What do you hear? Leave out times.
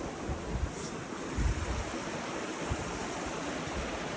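Creek rushing over rocks: a steady wash of water noise, with occasional low thumps of wind or handling on the microphone.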